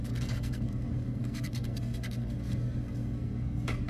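Scratch-off lottery ticket being scraped with a hand-held pen-like tool: a quick run of short, repeated scratching strokes as the coating comes off the number spots, over a steady low hum.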